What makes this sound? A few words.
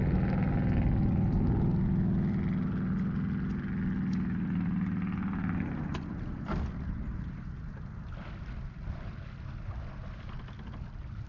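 outboard motor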